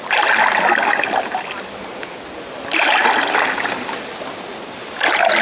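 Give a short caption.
Canoe paddle strokes in calm lake water.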